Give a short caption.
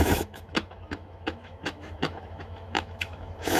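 A person slurping instant cup ramen noodles and broth.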